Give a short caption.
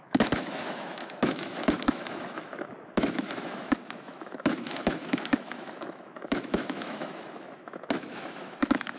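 Aerial fireworks going off in rapid succession.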